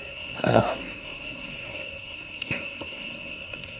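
Crickets chirring in a steady, unbroken high drone. A short rush of noise comes just under a second in, and there are a couple of faint clicks later.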